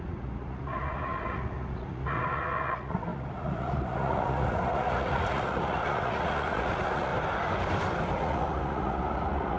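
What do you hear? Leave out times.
Los Angeles Metro light-rail train at a street-level crossing.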